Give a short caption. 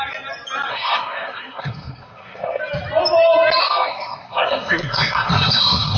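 Volleyball rally in a gym: sharp thuds of the ball being struck and hitting the hardwood.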